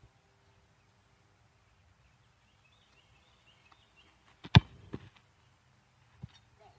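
A soccer ball kicked once from close by, a single sharp thud about four and a half seconds in, followed by a couple of fainter knocks.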